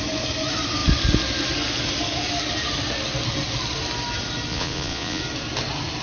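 Steady sizzle of bhaji greens frying in a stainless steel frying pan, with two low thumps a little after a second in.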